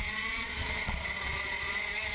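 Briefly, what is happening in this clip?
TM K9c 125cc two-stroke shifter kart engine at racing speed, heard from on board: the note climbs repeatedly as it revs out through the gears and drops back on each shift and under braking.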